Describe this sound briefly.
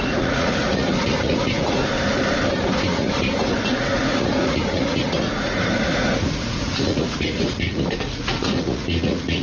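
Egg fried rice sizzling in a hot wok while a metal ladle stirs it, scraping and clacking against the pan many times.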